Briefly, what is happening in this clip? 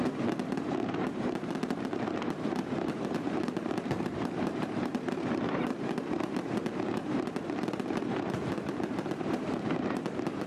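Picone Fireworks pyrotechnics going off in a dense, continuous barrage of rapid bangs and crackles, with no let-up.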